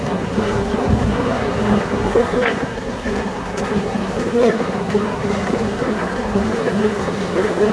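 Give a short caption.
Honeybees buzzing as they gather pollen from male date-palm flowers: a steady, wavering drone of many wings.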